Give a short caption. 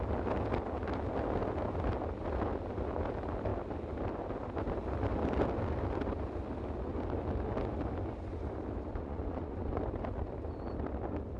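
Wind rushing over the microphone of a moving vehicle, with road and running noise underneath.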